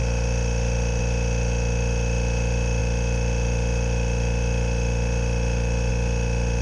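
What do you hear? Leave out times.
Kobalt Quiet-Tech air compressor running steadily: an even hum with several steady higher tones above it, no change in speed.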